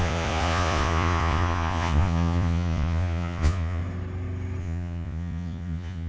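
Motor vehicle engine hum with road noise, fading gradually. Its pitch drops near the end, as of a vehicle going past.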